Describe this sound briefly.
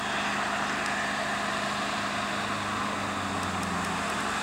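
Fire brigade vans and light fire engines driving past on a wet road: engine noise and tyre hiss swell and fade as each passes.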